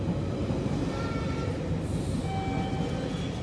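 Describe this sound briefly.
A JR Kyushu 885 series electric express train pulling away from the platform.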